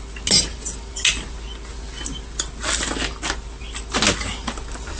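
Scattered knocks, clicks and rustles of welding cables and metal clamps being handled and set down on the ground, with a few sharper knocks about half a second in, about a second in and near the end.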